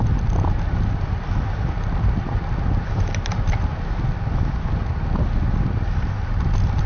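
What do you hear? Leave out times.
Bicycle in motion, heard from a handlebar-mounted camera: a steady rumble of wind on the microphone and tyres on the road, with scattered short rattles and knocks from the bike.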